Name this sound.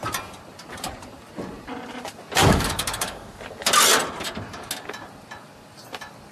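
truck engine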